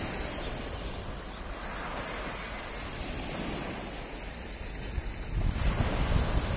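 Small waves washing onto the beach with steady wind, and wind buffeting the microphone in stronger gusts from about five and a half seconds in.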